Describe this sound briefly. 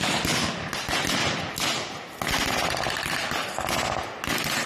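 Staged firefight with blank-firing rifles and automatic weapons: irregular sharp shots, some single and some in rapid bursts, with short lulls between volleys.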